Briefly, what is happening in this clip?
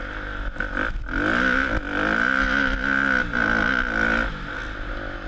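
Motocross bike's engine revving up and falling back again and again as it is ridden hard round a dirt track. Wind buffets the microphone throughout, and sharp clattering knocks come as the bike hits bumps.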